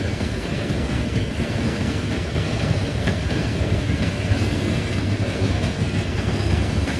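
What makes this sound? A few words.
freight train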